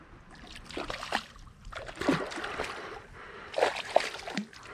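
A hooked jack crevalle splashing at the water's surface beside a kayak as it is brought up. The splashes come in several irregular bursts, with the loudest about two seconds in, near four seconds and at the end.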